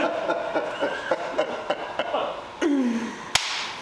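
Men laughing and chattering without clear words, then a single sharp hand clap about three and a half seconds in.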